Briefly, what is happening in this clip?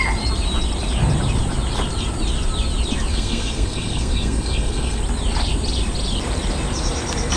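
Chickens on a farm.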